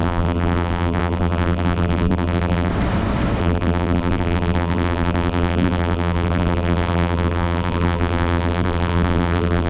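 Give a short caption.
Steady rush of wind buffeting the microphone on a moving bike, with a continuous low rumble of riding.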